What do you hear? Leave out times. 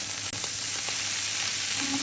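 Diced pork belly and shallots sizzling in a hot nonstick frying pan, stirred with a wooden spoon and a slotted spatula that click and scrape against the pan.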